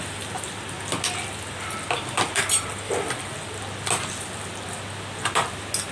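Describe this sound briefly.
Metal forks and spoons clinking and scraping against plastic bowls of noodles while eating: faint, scattered ticks, about a dozen over the stretch.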